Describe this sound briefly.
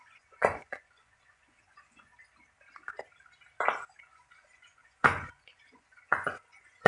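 Soy-marinated milkfish steaks frying in hot oil in a wok.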